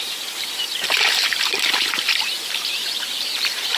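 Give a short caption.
Small birds chirping and twittering throughout.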